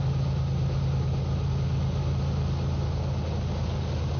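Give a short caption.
CSX freight train passing behind GE diesel locomotives, their engines running with a steady low drone.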